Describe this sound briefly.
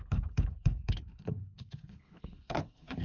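Hand-tool work on metal boat parts: rapid runs of clicks, knocks and clanks.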